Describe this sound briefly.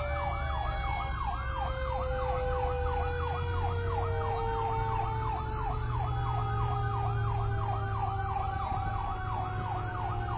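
Fire engine sirens sounding continuously.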